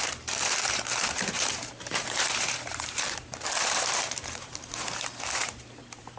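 Crinkly packaging rustling in repeated bursts as it is handled and rummaged through, stopping about five and a half seconds in.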